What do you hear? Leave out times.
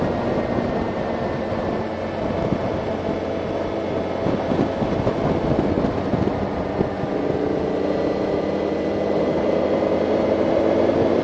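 Motorcycle engine running on the move, with wind rushing over the bike.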